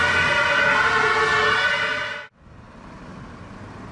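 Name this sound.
siren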